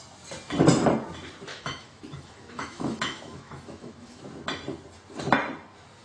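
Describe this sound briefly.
Gull pecking at food on plates.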